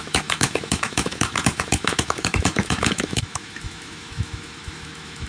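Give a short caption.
Fast typing on a computer keyboard.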